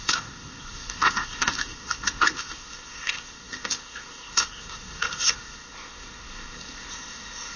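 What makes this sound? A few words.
camping gear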